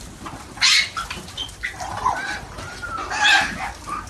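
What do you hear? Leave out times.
A flock of African grey parrots calling: scattered short whistles and squawks, some gliding up or down in pitch, with a few louder squawks standing out.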